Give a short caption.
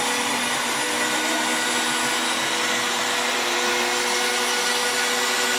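Router spindle of a homemade CNC machine running at speed while its bit cuts a letter pocket into a wooden board: a loud, steady whine.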